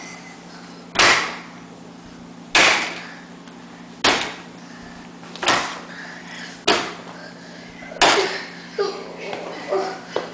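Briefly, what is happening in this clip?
A toddler banging a book against a wooden pantry door.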